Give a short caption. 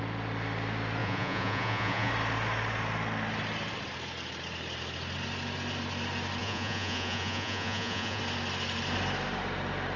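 Small farm tractor's engine running, its speed stepping up and down a few times as the front loader is worked.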